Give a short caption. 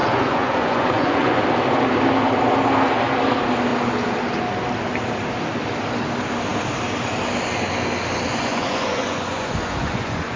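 Electric freight train with container wagons passing on the line.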